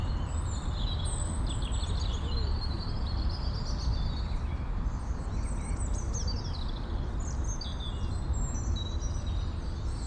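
Outdoor ambience picked up by a Clippy EM172 lavalier held still in silence: birds chirping and twittering on and off over a steady low rumble.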